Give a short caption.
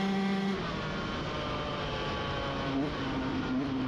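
Dirt bike engine heard from on the bike, climbing in pitch and dropping sharply at each upshift in two runs of quick gear changes.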